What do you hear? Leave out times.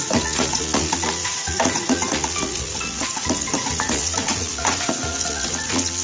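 Sliced onions sizzling in hot oil in a nonstick frying pan while being sautéed. A wooden spatula stirs them, scraping and tapping against the pan again and again.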